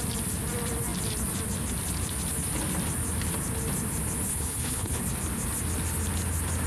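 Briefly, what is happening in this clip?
Kittens scuffling in dry leaves and soil, with scattered small rustles and clicks, over a steady high insect drone.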